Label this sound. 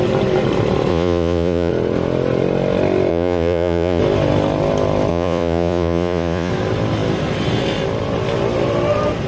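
motorcycle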